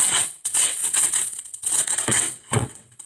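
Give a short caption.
Clear plastic protective film crinkling and rustling in irregular bursts as it is peeled off a router's top by hand.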